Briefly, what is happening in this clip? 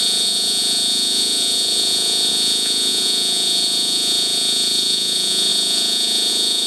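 CNC mill spinning Stone Hopea burl ring stock while a turning tool cuts its outer diameter: a steady, high machine whine with the hum of the spindle and the hiss of the cut.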